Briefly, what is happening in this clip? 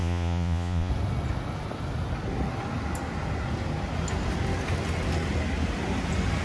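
Road traffic: a steady street hum.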